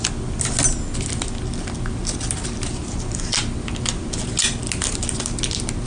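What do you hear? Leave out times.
Plastic shrink wrap being torn and peeled off a tarot deck's cardboard tuck box: scattered sharp crinkles and crackles.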